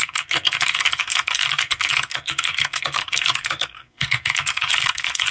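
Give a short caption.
Fast, continuous typing on a TMKB T63 mechanical keyboard with TMKB Blue clicky switches, similar to Gateron Blues, under ABS keycaps on an aluminum plate in a plastic case. It makes a dense clatter of sharp clicks with a few short breaks.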